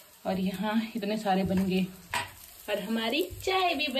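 Chana dal tikkis shallow-frying in oil in a pan, with a faint sizzle beneath a woman's voice. There is one sharp click about halfway through.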